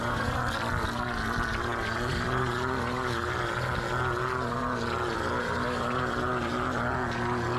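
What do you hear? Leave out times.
Engine-driven plaster pump rig running steadily while wet pool plaster is sprayed through a hose nozzle, a constant drone with a faint hiss over it.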